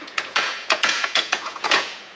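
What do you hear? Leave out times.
Irregular sharp metal knocks and clunks from a steel wheel dolly being worked against a dual rear wheel. The wheel is stuck fast on its rusty hub.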